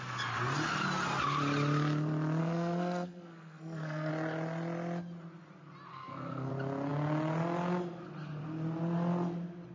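Mercedes-Benz CLK 230 Kompressor's supercharged 2.3-litre four-cylinder engine revving hard in four rising bursts, each cut off sharply, with the tyres squealing as the car drifts.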